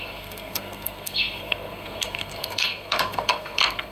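Bolts, spacers and nuts clinking and clicking against a metal mounting bracket as they are fitted by hand: a string of short, sharp metallic clicks, the loudest a little under three seconds in.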